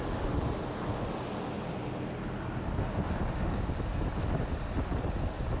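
Heat pump outdoor unit running normally: the condenser fan's air rushes steadily over a low hum from the unit.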